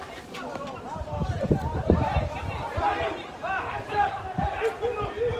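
Indistinct voices calling out and talking around a football pitch, with a few short low thumps.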